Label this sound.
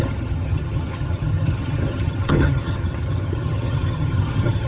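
crash mat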